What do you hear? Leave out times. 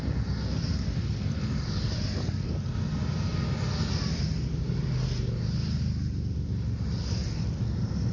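A procession of motorcycles riding past one after another, each engine rising and fading as it goes by, in a steady stream of engine noise.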